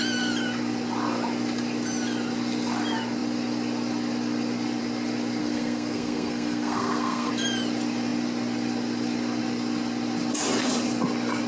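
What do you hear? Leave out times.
Ragdoll kittens mewing.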